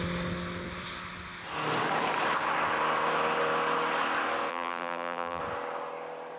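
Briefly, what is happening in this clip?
Fiat 125p rally car's four-cylinder engine run hard at high revs as it comes past on the stage.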